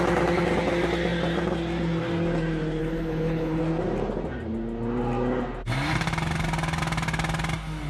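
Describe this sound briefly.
Tuned VW-group PD TDI diesel engines revving through their exhausts: the note climbs sharply with each blip of the throttle and drops back to idle, over and over.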